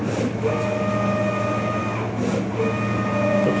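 A sticker cutting plotter running: its motors give a steady pitched whine over a low hum, in runs of about two seconds broken by short pauses.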